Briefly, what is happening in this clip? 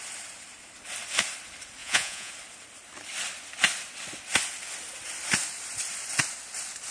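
Leafy cut branches rustling and swishing as they are handled and laid over a pit. A quieter pause follows.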